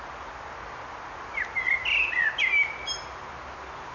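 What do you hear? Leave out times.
Common blackbird (Turdus merula) singing.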